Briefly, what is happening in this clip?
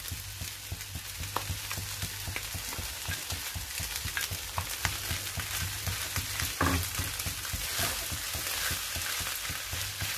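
Rice with onion and peppers sizzling in a frying pan as it is stirred: a steady frying hiss with a few sharper knocks of the utensil against the pan.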